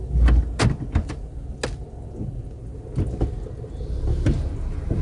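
Hanging cloth strips of a soft-cloth tunnel car wash slapping and dragging over the car, heard from inside the cabin: a low rumble early on with a few sharp slaps, the loudest about a second in and again about four and a half seconds in.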